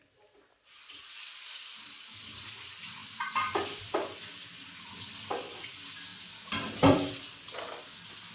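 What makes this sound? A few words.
tap water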